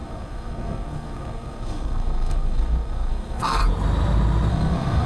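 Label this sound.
truck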